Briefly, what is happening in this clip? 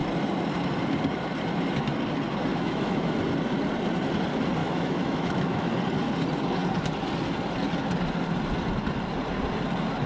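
Miniature ride-on railway train running steadily along its track, with the continuous rolling noise of its small wheels on the rails heard from aboard the passenger cars.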